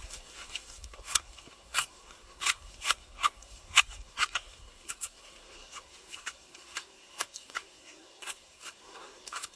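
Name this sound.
clicks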